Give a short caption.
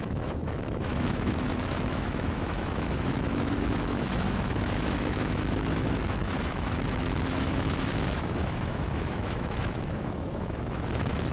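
Honda XR650L's single-cylinder four-stroke engine idling steadily.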